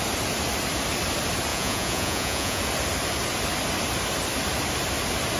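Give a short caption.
Steady rush of a waterfall pouring into a plunge pool, an even wash of water noise without a break.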